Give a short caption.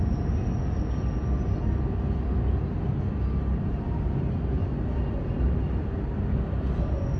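Steady machinery rumble of a foundry hall, with a constant hum.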